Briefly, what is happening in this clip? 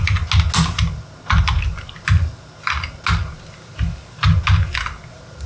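Typing on a computer keyboard: irregular runs of quick keystrokes separated by brief pauses.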